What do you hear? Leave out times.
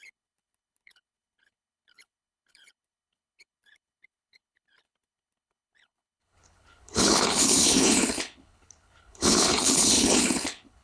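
Close-miked eating sounds of lobster tail eaten by hand. First come faint wet clicks and smacks.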